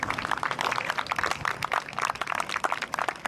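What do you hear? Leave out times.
Crowd applause.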